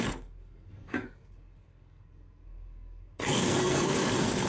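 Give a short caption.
Howin L6-210 21cc four-stroke inline-six scale model petrol engine.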